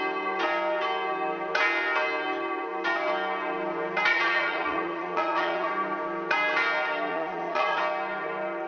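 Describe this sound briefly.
Swinging bronze church bells of a five-bell diatonic set in E-flat ringing together.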